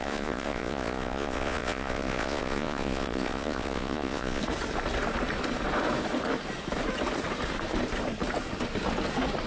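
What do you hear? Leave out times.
Rocky Mountain Instinct full-suspension mountain bike descending rocky singletrack: tyres crunching over stones and leaf litter while the bike rattles with a steady stream of small knocks, over a continuous low rumble.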